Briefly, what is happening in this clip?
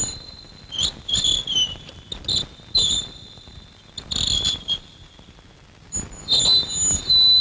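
Birds chirping in short clusters of quick, high, falling whistles with quiet gaps between them.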